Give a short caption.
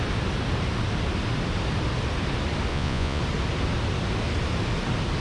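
Niagara's Bridal Veil and American Falls roaring: a loud, steady rush of falling water heard from the brink.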